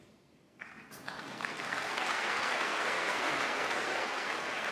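Audience applauding, starting about a second in, building up and then slowly dying away.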